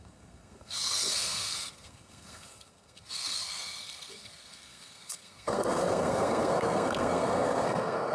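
Backpacking canister stove: gas hisses twice from the opened valve, a click about five seconds in as it lights, then the burner flame runs with a steady rushing sound. A couple of light clicks follow as the pot goes on.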